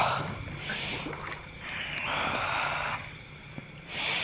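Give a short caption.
A man's forceful, hissing breaths, about five short bursts.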